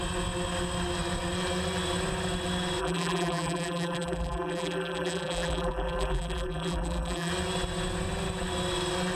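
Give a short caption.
DJI Phantom 3 quadcopter's propellers and motors whining in flight, a steady multi-tone hum whose pitch drifts up and down as the motors change speed.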